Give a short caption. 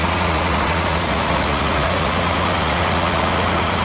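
Truck engine running steadily while driving the hydraulics of its tilt deck as the loaded deck is lowered.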